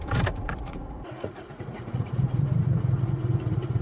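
A few clicks in the first second, then from about two seconds in the 1998 Chevy Prism's four-cylinder engine being cranked by the starter in a steady, rapidly pulsing churn without catching. The engine has died after being run with chocolate milk in place of oil, and the owner takes it to be clogged.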